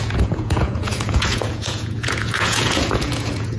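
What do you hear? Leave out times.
Clear plastic sheet protectors in a ring binder crinkling and rustling faintly as the pages are handled and turned, in soft scattered crackles.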